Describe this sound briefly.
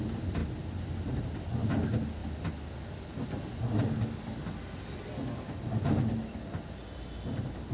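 Bus running along the road.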